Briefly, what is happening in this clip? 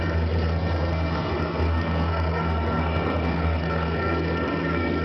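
Union Pacific double-stack freight train passing close by: the diesel locomotives and rolling cars make a loud, steady low rumble over the noise of the wheels on the rails, with a thin, steady high-pitched tone above it.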